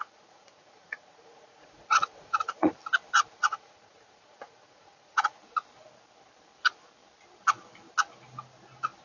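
Sparrow pecking seed on a feeder platform: a string of short, sharp, irregular taps, a dozen or more, bunched most closely between about two and four seconds in.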